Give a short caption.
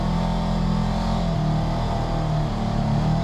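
Polaris RZR 900S side-by-side's twin-cylinder engine running under way, its note rising and falling with the throttle.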